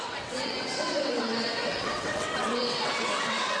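Crowd of spectators and team benches in a sports hall cheering and shouting during play.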